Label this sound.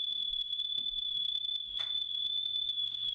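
whistle tone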